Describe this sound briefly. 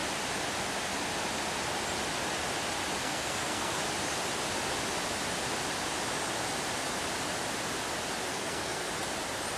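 Steady rush of a flooded creek running high and fast.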